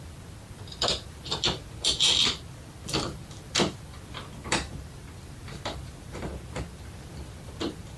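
Irregular small clicks and brief metal scrapes from doorknob hardware being handled and fitted, with a quick cluster of clicks about one to two and a half seconds in.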